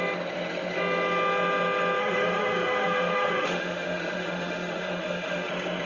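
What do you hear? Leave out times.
ESS-One sound module on an RC truck playing a simulated truck horn through its speaker over a steady simulated engine idle.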